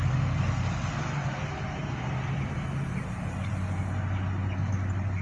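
Road traffic: the engines of passing cars and pickup trucks make a steady low hum over tyre noise, the hum dropping in pitch about halfway through.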